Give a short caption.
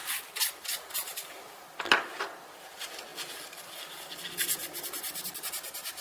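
A paper tissue rubbing and rustling against a small carbon motor brush as it is wiped clean with isopropyl alcohol, in faint, irregular scratchy strokes.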